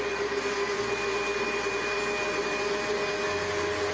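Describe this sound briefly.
Electric countertop blender running steadily, blending Oreo cookies, ice cubes and milk into a milkshake: a constant motor whine over a loud whir.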